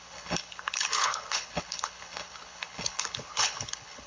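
Clear plastic wrapping and a plastic drink bottle being handled, making a scatter of small irregular clicks and crinkles. A faint steady hum runs underneath.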